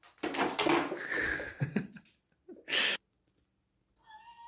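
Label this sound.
dog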